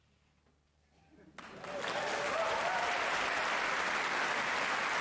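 Concert audience applauding: near silence at first, then clapping breaks out about one and a half seconds in, swells quickly and holds steady.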